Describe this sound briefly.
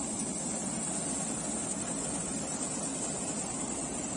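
A Preet tracked combine harvester running steadily under load while cutting soybean: a continuous engine drone with the clatter of the cutter and threshing machinery.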